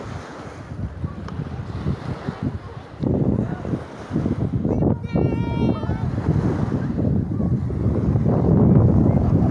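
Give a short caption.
Wind buffeting the microphone over small waves washing onto a sandy shore.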